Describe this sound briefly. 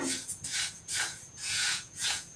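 Wooden spatula stirring sesame seeds as they dry-roast in a nonstick frying pan.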